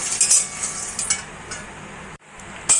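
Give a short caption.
A metal spatula scraping and tapping as it stirs whole spices dry-roasting in a metal wok.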